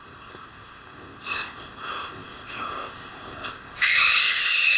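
A one-year-old baby's loud, high-pitched squeal that rises quickly and is held for over a second near the end, after three short breathy huffs.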